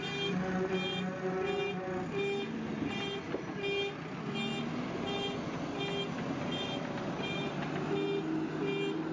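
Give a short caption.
Diesel engine of a JCB 3DX backhoe loader running under load, its pitch rising and falling as it works.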